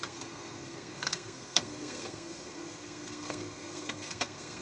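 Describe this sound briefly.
Irregular clicks and light plastic knocks as the cooling fan and its wiring are worked loose from an HP LaserJet P3015 laser printer by hand, over a steady low hum.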